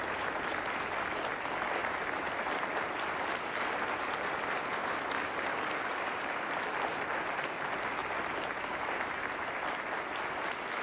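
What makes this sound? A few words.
applause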